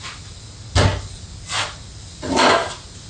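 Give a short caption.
Handling noise of woodworking tools on a workbench: scattered clicks and knocks.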